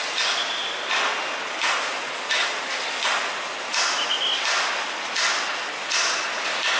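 A machine working in a steady rhythm: a sharp stroke followed by a short hiss, repeating about every three-quarters of a second, with a faint high tone now and then.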